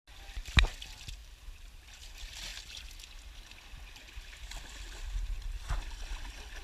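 Water lapping and splashing around a wooden outrigger canoe with bamboo outriggers, over a steady low rumble, with a loud knock about half a second in and a smaller one near the end. The sound cuts off suddenly just before the end.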